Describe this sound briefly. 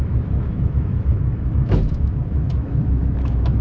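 Motorboat engine running at low speed, a steady low rumble, while the boat begins pulling a tow tube.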